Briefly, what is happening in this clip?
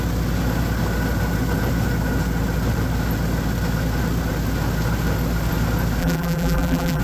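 Holder orchard tractor's engine running at a steady speed while mowing.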